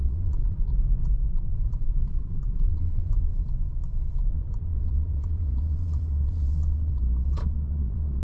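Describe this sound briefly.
2021 Toyota Fortuner 2.7 petrol 4x4 driving, heard from inside the cabin: a steady low road and engine rumble.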